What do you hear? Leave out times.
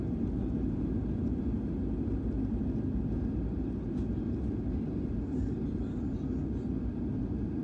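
Cabin noise of a Boeing 737-800 rolling along the runway after landing: a steady, loud low rumble of its CFM56 engines and wheels, easing slightly as it goes.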